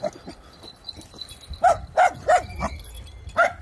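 Village dogs barking in short, separate barks: a quick run of three about two seconds in and one more near the end. They are alarm barks from a pack on guard against a stranger among them.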